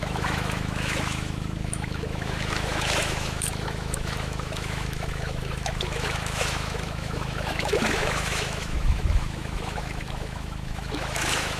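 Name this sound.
waves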